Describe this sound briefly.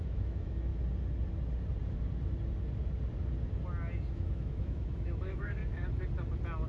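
Steady low drone of a semi truck's engine and road noise heard inside the cab while driving, with a voice heard faintly in places over it.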